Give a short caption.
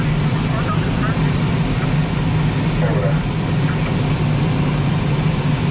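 L-13 Blaník glider on aerotow takeoff: a steady engine drone from the tow plane ahead over a loud rush of air and the rumble of the glider's wheel on grass.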